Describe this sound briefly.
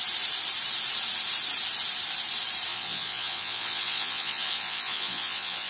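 Small pieces of marinated meat sizzling in a hot frying pan, a steady hiss.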